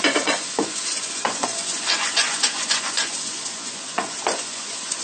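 Thin crepe frying in hot oil in a pan: a low sizzle with scattered, irregular crackling pops.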